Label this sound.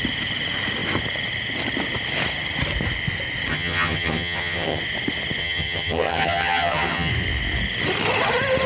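crickets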